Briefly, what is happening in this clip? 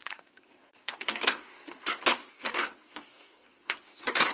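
Windowed side panel of a Corsair PC case being slid back onto the case.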